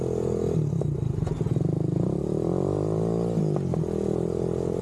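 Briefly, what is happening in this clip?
Honda ATV engine running under way, its pitch rising and falling over and over as the throttle is opened and eased off.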